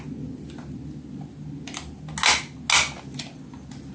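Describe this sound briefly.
Sharp plastic clicks from a Holga 120 CFN toy camera being handled.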